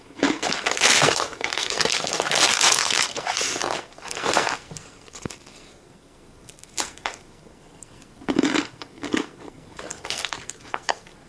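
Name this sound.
snack wrapper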